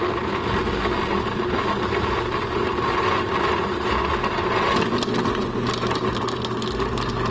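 Countertop blender motor running at its highest setting on a thick load of gummy and sour candy, a steady hum that turns rougher and grittier about four and a half seconds in. The load is thick enough to make the blender smoke and overheat.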